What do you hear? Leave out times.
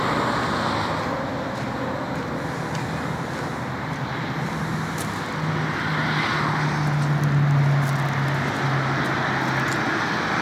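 Steady motor-vehicle noise: a low, even engine hum under a wash of road traffic.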